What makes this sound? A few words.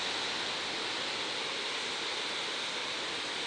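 waterfall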